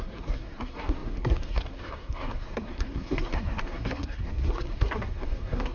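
Mountain bike rattling over rough trail: rapid, irregular clicks and knocks from the bike jolting over the ground, over a steady low rumble.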